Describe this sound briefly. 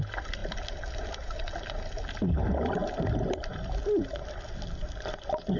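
Water gurgling and rushing around a camera held underwater, muffled and rumbling.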